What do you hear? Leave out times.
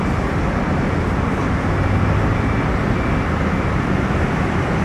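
Airbus A330-303 airliner's two General Electric CF6-80E1 turbofans at takeoff thrust, a steady jet noise building as the aircraft rolls down the runway and lifts off.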